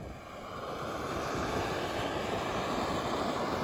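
Handheld gas torch flame burning through woven landscape fabric, a steady rushing noise that builds over the first second and then holds.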